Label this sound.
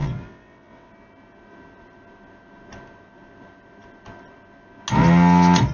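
desoldering pump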